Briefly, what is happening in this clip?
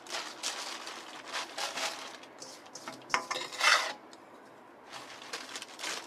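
Salt being sprinkled and rubbed by hand into raw pork ribs in a container: gritty scraping and rustling in irregular bursts.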